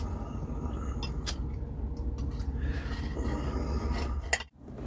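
Knife and fork scraping and clicking faintly on a plate while cutting food, over a low steady hum; the sound stops abruptly near the end.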